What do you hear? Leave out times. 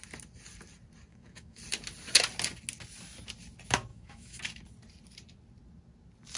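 Packaging being handled: bouts of crinkling and tearing, broken by a few sharp taps and short pauses.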